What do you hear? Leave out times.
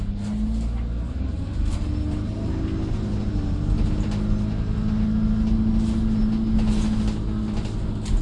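Alexander Dennis Enviro200 single-deck bus heard from inside the passenger saloon.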